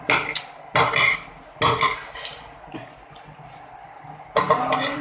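Metal spoon scraping and clinking against a ceramic plate while scooping rice: three sharp scrapes in the first two seconds, then a longer, softer stretch near the end.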